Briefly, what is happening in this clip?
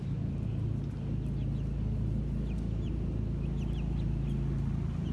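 Young backyard chickens peeping and clucking: many short, high chirps in quick succession.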